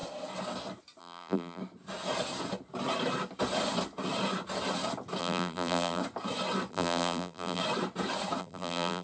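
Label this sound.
hand plane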